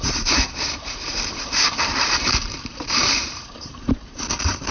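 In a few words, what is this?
handling noise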